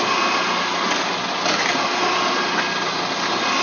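Homemade bucket mixer running: its motor hums steadily as the bucket turns, with fairly dry mortar mix tumbling inside and a hoe held in the bucket scraping against the mix a couple of times.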